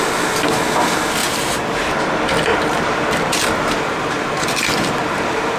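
A few light clicks and taps of metal kitchen tongs over a steady kitchen hiss with a faint hum.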